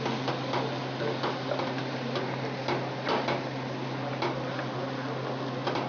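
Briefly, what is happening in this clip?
Wooden spoon stirring and scraping fried rice around a nonstick pan, with irregular scrapes and taps over the sizzle of the rice frying with freshly added soy sauce.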